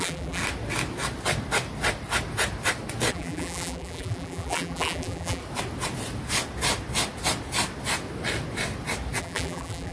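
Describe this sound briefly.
A green abrasive pad sanding the edges of small white clay pieces, a pumpkin and a leaf-shaped dish.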